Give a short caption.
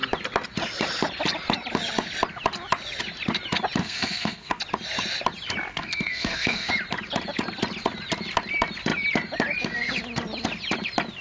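Domestic fowl clucking and calling in wavering phrases, over a dense, irregular run of sharp knocks and a few brief flurries of noise.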